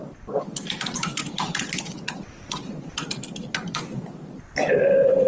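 Typing on a computer keyboard: a quick run of about twenty keystrokes over roughly three seconds, faint, then a short spoken 'uh' near the end.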